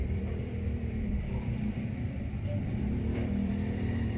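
A steady low mechanical hum and rumble, even in level with no clear starts or stops.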